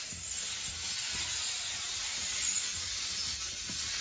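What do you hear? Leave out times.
Steady rushing hiss of a rider sliding fast down a long enclosed tunnel slide on a cloth mat.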